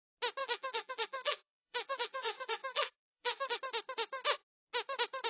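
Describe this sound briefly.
Dog's squeaky toy being squeezed.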